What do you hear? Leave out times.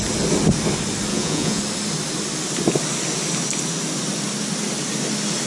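Daiwa Legalis LT 3000 spinning reel being cranked through a slow retrieve: a faint steady whir.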